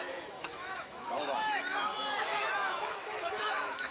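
Several people talking and calling out over one another, an overlapping babble of voices with no single clear speaker, and a couple of short clicks within the first second.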